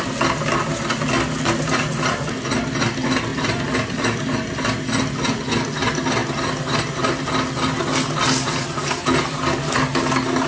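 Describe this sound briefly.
Small speed-controlled electric gear motor switched on and driving a meat-grinder head, running with a steady mechanical hum and a few sharp clicks.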